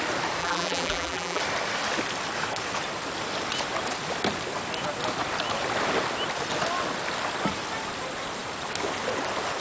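Steady open-air hiss with a few sharp knocks of driftwood logs being stacked onto a bonfire pile, the loudest about half a second in.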